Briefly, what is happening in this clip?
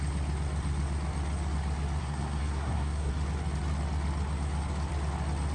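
Pratt & Whitney R-985 nine-cylinder radial engine running steadily at idle, propeller turning: a ground test run after a blown cylinder has been replaced.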